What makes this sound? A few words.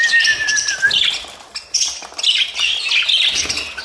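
budgerigar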